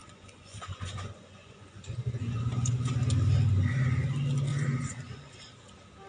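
A low engine hum swells up about one and a half seconds in, shifts up in pitch midway and fades out about three seconds later, as from a passing vehicle. Faint clicks and rustles of the plastic weaving strip being handled sit under it.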